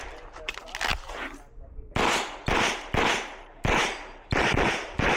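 Pistol shots fired by the shooter at close range: one shot, a pause of about two seconds, then a string of about seven quick shots roughly half a second apart, each with a short echo.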